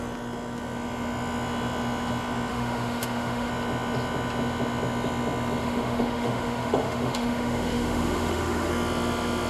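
R-454B air conditioner's outdoor condensing unit running, a steady compressor hum with the condenser fan, and two faint clicks about two and a half and six and a half seconds in.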